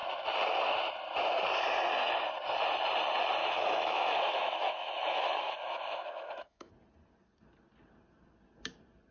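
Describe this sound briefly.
A weather alert radio's speaker plays the WXK22 NOAA Weather Radio broadcast of a severe thunderstorm warning, heard as heavy, fluctuating static.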